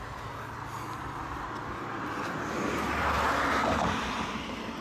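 A car driving past on the road over the bridge: its tyre and engine noise swells, is loudest about four seconds in, then fades away.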